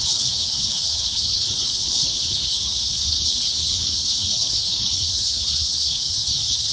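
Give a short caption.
Steady high-pitched insect chorus, unbroken throughout.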